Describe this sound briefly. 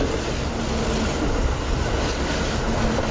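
Kintetsu electric train running along the track, its wheels clacking over rail joints.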